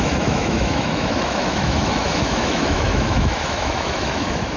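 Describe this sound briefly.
North Sea surf washing onto a sandy beach.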